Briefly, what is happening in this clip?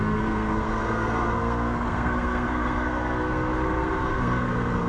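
Ducati Panigale 899's 90-degree V-twin engine running hard on track. The pitch climbs and breaks at each gear change.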